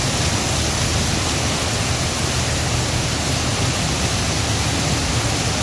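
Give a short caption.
Heavy rain pouring steadily: a dense, even hiss with no breaks.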